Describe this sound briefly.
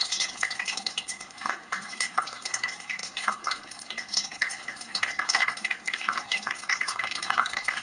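Water splashing and dripping in a shallow metal baking tray as a budgerigar bathes in it, ruffling and shaking its wet feathers: an irregular patter of small splashes.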